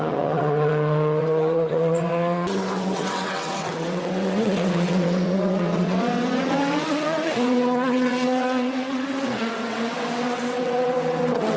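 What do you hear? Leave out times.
The Vanwall Vandervell 680 hypercar's Gibson GL458 4.5-litre V8 racing past at speed, its pitch climbing as it accelerates through the gears and falling sharply on downshifts, over several passes.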